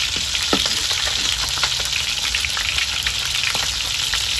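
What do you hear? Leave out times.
Fish frying in hot oil.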